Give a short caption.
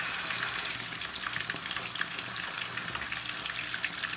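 Thin slices of beef steak sizzling and crackling as they fry in hot butter and oil.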